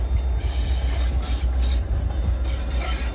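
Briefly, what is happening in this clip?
Diesel locomotive hauling coaches past at close range: a steady low engine rumble with rapid clicking of wheels over the rail joints.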